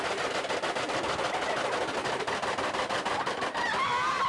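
Rapid, continuous clicking of a Pie Face Showdown toy's plastic mechanism as two children work its handles against each other. Near the end the clicking gives way to a child's drawn-out cry.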